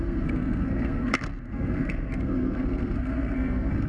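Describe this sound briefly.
Electric scooter riding along a paved lane: a steady motor hum that drifts slightly up and down in pitch with speed, over a constant low rumble.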